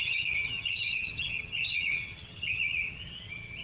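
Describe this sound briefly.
Small birds singing and calling.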